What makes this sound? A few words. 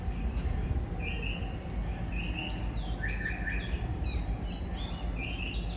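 bird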